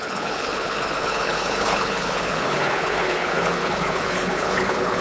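Refrigerated box truck's engine running steadily, an even hum.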